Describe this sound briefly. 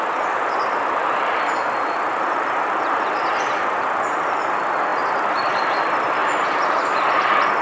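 Steady hum of distant road traffic that swells gently now and then, with a few faint bird chirps.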